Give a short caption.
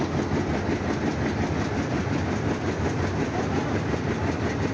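Hantscho heat-set web offset printing press running at production speed, with its folder delivering printed sections onto the conveyor. A loud, steady mechanical running noise with a fast, even pulse.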